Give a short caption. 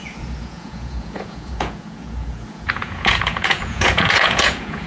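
Scattered clicks and knocks of plastic parts being handled and fitted as a chainsaw's air filter and top cover go back on.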